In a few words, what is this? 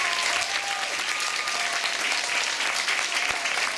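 audience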